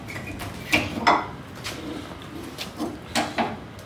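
Sharp metallic clinks and knocks, about five of them, the loudest a little over a second in and again after three seconds. They come from a bent steel pry bar working against a nail tack-welded to a steel fender, with a wooden block as the fulcrum, as a small dent is levered out.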